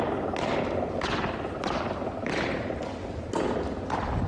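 Marching boots of a flag escort stamping on concrete in unison, a sharp stomp about every two-thirds of a second with one beat skipped partway through, each stomp echoing under a metal roof.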